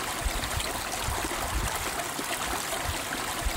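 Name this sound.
stream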